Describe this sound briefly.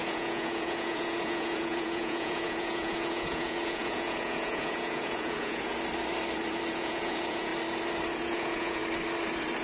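Wood lathe running steadily with a flat scraper held on the tool rest cutting a spinning wooden stair baluster: a continuous scraping of steel on wood over the machine's steady drone.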